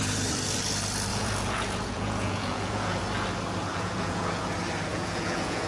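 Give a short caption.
Road traffic.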